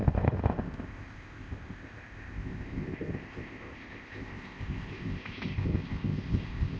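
Freight train cars rolling past: a continuous low rumble of steel wheels on rail with irregular knocks.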